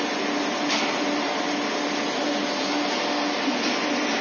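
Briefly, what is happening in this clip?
Industrial conveyor parts-washing machine running: a steady whirring noise with a constant low hum throughout.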